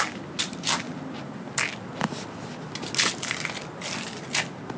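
Footsteps on dry leaves and grit over a concrete patio: a run of about ten short, unevenly spaced scuffs.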